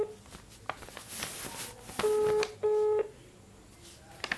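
Telephone ringback tone of an outgoing call that has not yet been answered, heard over the phone line: a steady low beep in double pulses, the end of one pair just at the start and a full pair about two seconds in.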